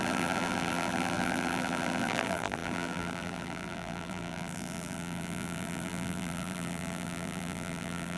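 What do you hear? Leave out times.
A Unicarrier CFS60 forklift's Nissan propane engine running.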